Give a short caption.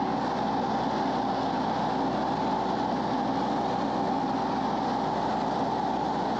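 Compact tractor's engine running steadily while the tractor drives.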